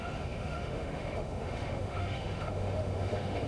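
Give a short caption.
Birds calling repeatedly in the distance, short calls again and again over a steady low outdoor hiss.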